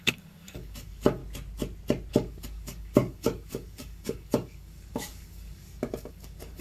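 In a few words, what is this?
bee, knife chopping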